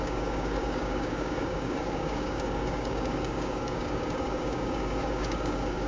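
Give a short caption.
Commodore 1541 5.25-inch floppy disk drive running steadily as it reads a file off the disk, with faint ticks now and then.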